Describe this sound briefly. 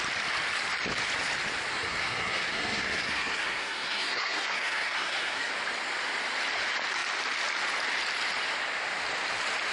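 Fast-flowing river water rushing past a rocky bank: a steady, even rush that swells and eases slowly, with a few faint ticks over it.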